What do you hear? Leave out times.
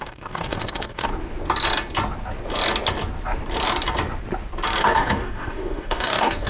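Socket ratchet clicking as it tightens a brand-new 5/8 caliper mounting bolt on a C3 Corvette front brake caliper.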